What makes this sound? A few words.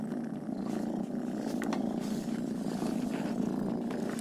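cat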